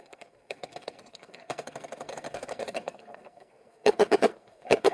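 Paintball markers firing fast strings of shots, faint and distant at first. About four seconds in comes a much louder, close volley of four or five quick shots, and another just before the end.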